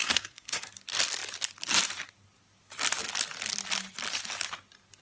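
Clear zip-top plastic bags crinkling and rustling as they are handled and filled with okra pods, in irregular bursts with a short pause a little over one and a half seconds in.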